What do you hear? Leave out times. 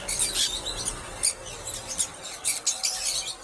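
Many small cage birds chirping and chattering, short high squeaky calls following one another quickly over a low steady hum.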